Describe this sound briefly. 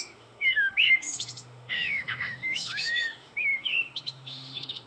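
Male common blackbird singing: a run of phrases of quick rising and falling notes, several ending in very high, thin twitters.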